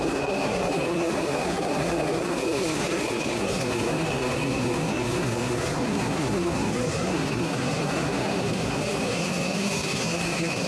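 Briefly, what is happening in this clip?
Tokyo Metro 18000 series subway train pulling into the platform and braking to a stop: wheel and running noise with a steady high whine and lower tones that fall as it slows, from its Mitsubishi SiC VVVF inverter drive.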